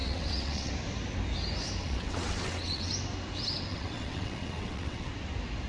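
Outdoor ambience: a steady low rumble with a few short, high bird chirps, four or five of them in the first half.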